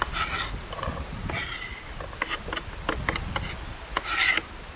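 Kitchen knife cutting an onion on a wooden cutting board: a run of short knocks of the blade on the board, with a few longer rasping strokes as it slices through.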